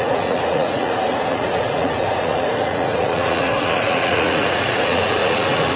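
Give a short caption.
AEG LX7 750 W bagless canister vacuum cleaner running steadily, a loud rush of air and motor noise.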